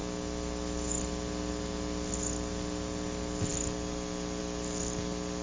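Steady electrical mains hum with a ladder of overtones on a blank stretch of videotape, with a faint high chirp repeating about every second and a third and a single soft tick near the middle.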